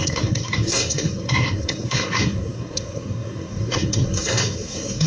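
Small metal parts clicking and knocking irregularly as a nut is fitted onto the drive gear on an angle grinder's spindle, the loudest clicks right at the start.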